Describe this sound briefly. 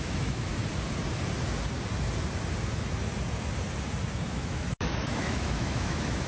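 Flooded mountain river rushing in a muddy torrent: a steady, unbroken noise.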